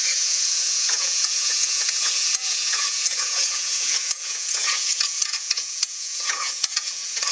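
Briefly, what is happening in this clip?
Chopped onion, garlic and green herbs sizzling in oil in the nonstick inner pot of a Mondial Pratic Cook electric pressure cooker, a steady hiss.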